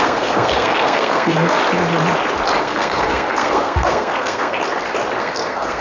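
Audience applauding, steady at first and starting to die down near the end.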